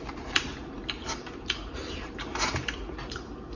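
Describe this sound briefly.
Close-up eating sounds from a seafood boil: chewing and mouth smacks, with a handful of sharp clicks and cracks as crab and shrimp are picked apart by hand.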